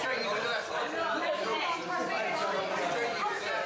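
Many people chatting at once in a large hall: overlapping crowd babble, with no single voice standing out.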